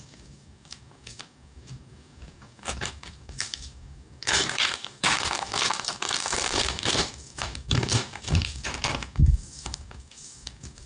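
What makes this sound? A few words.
slime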